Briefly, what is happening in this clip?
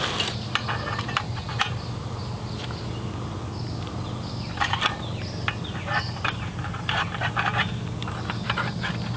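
Metal camping gear being handled on a wooden board: clinks and rattles of a small alcohol stove and its cross-shaped metal pot stand being set up, in scattered clusters, over a steady low hum.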